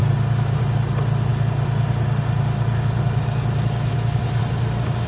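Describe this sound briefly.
Steady low engine drone of a vehicle driving, with the even hiss of tyres on a wet road.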